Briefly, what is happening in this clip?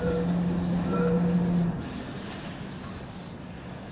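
SEPTA Kawasaki light-rail streetcar running on street track and rounding a curve toward the listener.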